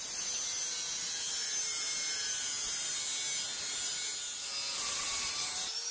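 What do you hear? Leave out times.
Handheld angle grinder with a thin cutting disc cutting along the profile of a Böhler N695 steel knife blank clamped in a vise.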